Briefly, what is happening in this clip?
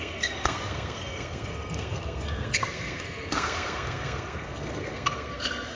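Badminton rally: rackets striking the shuttlecock in a string of sharp cracks at irregular intervals, with shoes squeaking and thudding on the court floor. The sound echoes in a large sports hall.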